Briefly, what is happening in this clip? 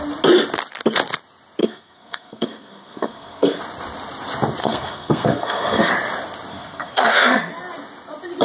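Clicks and short crinkly rustles of a plastic-wrapped Swiss cake roll being handled.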